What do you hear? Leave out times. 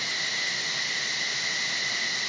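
F-15SG's Pratt & Whitney F100 turbofans running at ground idle after start-up: a steady, high turbine whine over a constant rush of jet noise that holds unchanged throughout.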